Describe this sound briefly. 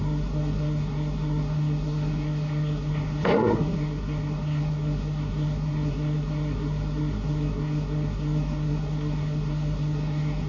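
Steady electrical mains hum on the recording.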